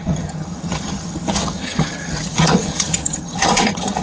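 Metal hand tools clinking and knocking in a few short, sharp hits, with the loudest clusters about two and a half and three and a half seconds in.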